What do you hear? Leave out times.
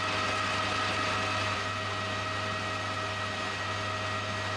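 Lathe running steadily with a low hum and a whine as a hand-guided high-speed steel tool on a freehand turning attachment cuts an aluminium spinner.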